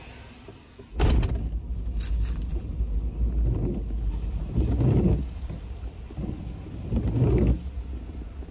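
A pickup truck door shuts with a loud thud about a second in, followed by the steady low rumble of the truck on the road.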